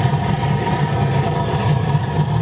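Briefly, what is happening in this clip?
Waste oil burner firing into a 205-litre steel drum furnace: a loud, steady rush of flame and air with several steady tones held through it, unchanging throughout.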